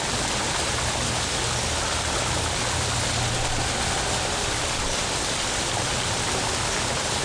Cra., Medellín, Antioquia, Colombia - Ambiente bloque 18 UdeM
Descripción: Bloque 18 de la Universidad de Medellín.
Sonido tónico: fuentes y pájaros cantando.
Señal sonora: personas riendo
Técnica: grabación con Zoom H6 y micrófono XY
Grupo: Luis Miguel Cartagena Blandón, María Alejandra Flórez Espinosa, María Alejandra Giraldo Pareja, Santiago Madera Villegas y Mariantonia Mejía Restrepo
Región Andina, Colombia, 24 September 2021